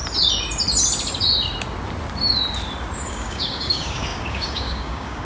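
A songbird singing three short phrases, each a run of quick falling notes, over a steady low background rumble.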